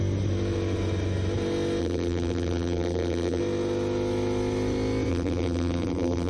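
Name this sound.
motorcycle engine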